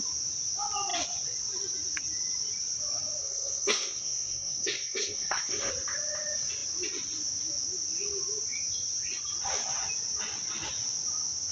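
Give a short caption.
Steady high-pitched chorus of insects, with faint scattered clicks and knocks.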